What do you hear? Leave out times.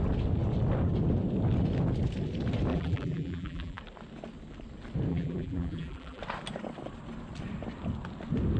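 A mountain bike riding fast along a dirt singletrack: a heavy low rumble of wind on the camera's microphone and the tyres on the trail, swelling and easing several times, with scattered clicks and rattles from the bike going over bumps.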